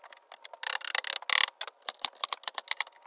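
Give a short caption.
Runs of rapid sharp clicks and clatter from hand work on the shed's wooden wall boards, in several bursts with pauses between, over a faint steady hum.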